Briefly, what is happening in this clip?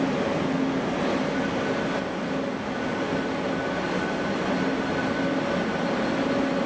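SJ sleeper train's coaches rolling past as the train pulls out, a steady rumble with a low hum, echoing in the underground station.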